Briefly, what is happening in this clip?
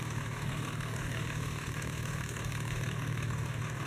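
Eicher-built 1980–81 Massey Ferguson 1102 tractor's air-cooled diesel engine idling steadily, heard close up beside the open engine bay.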